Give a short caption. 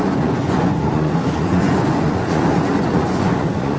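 Hokuso Railway 7500-series commuter train rolling past close by, its wheels clattering over the rail joints of a level crossing.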